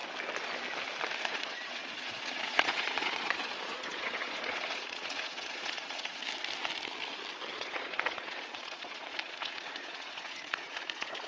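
Bicycle tyres rolling over a dry gravel trail, a steady crackling hiss with a few sharp ticks.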